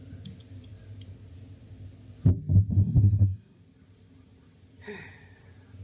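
A quick run of about six knocks on the tabletop, lasting about a second, from a hand tapping on the table. A short sound falling in pitch follows near the end.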